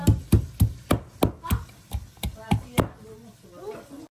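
Knife chopping food on a cutting board in steady, even strokes, about three or four a second, stopping about three seconds in.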